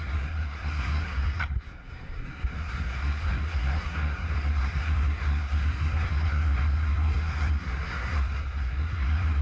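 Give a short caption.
Motorcycle engine running at road speed with wind rushing over the onboard camera, a steady low rumble.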